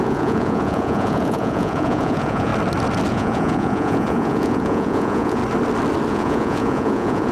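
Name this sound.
wind noise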